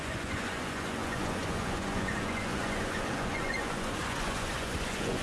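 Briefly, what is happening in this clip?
Engine and road noise inside an off-road SUV driving a muddy dirt road: a steady engine drone with tyre and gravel noise and occasional knocks from the body over bumps.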